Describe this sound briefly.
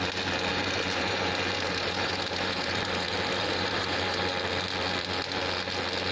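Wire-feed (MIG/MAG) welding arc on an automatic hydraulic-cylinder welding machine, running continuously as the workpiece turns under the fixed torch. It gives a steady sizzling noise over a low machine hum.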